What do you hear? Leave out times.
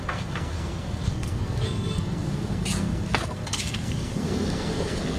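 A metal spatula clinking and scraping against a steel wok as fried rice is stirred and tossed.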